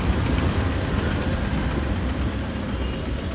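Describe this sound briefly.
Street traffic: a steady low rumble of passing vehicle engines.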